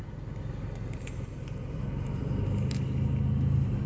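Low engine and road rumble of a car moving slowly in city traffic, heard from inside the cabin, growing louder over the last second or so.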